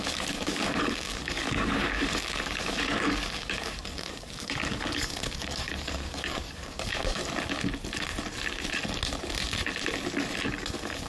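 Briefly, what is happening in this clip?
Pasted gym chalk blocks being crushed and crumbled: a dense, irregular run of crunching and crackling, with sharper snaps here and there.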